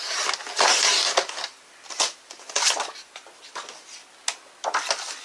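A sharp click at the start, then a string of short scraping, rustling strokes: white cardstock being set in place and cut on a Stampin' Up! paper trimmer.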